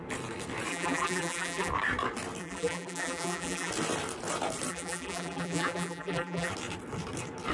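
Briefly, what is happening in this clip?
Plastic toy play food being handled and moved about: ongoing rustling, clicking and light knocks.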